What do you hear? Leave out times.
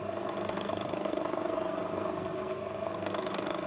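Workshop machinery running continuously.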